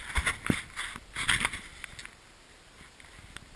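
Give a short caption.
Skis and ski pole shuffling on snow.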